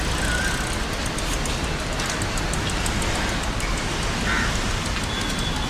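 Outdoor street ambience: a steady low rumble of distant traffic, with a few short high chirps now and then.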